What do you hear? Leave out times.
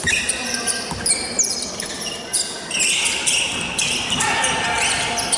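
A basketball bouncing on a hardwood gym floor during play, with many short squeaks from sneakers on the court, in a large echoing gymnasium.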